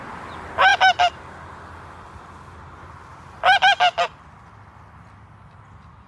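A goose honking in two quick series: three loud honks about half a second in, then four more a few seconds later.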